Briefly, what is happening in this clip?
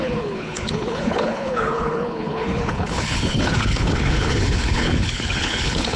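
Santa Cruz Heckler electric mountain bike riding dirt singletrack: knobby tyres rolling and rattling over the trail, with the e-bike motor's thin whine wavering up and down in pitch.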